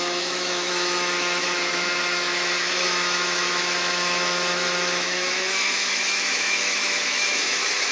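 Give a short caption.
Countertop blender running steadily, blending a frozen banana-chocolate coffee frappuccino mix.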